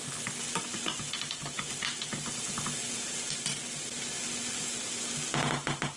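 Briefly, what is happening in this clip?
Butter, onion, garlic and diced carrot sizzling in a pan with a steady hiss, while a spatula stirs and scrapes through them in frequent light clicks. There are a few louder knocks against the pan.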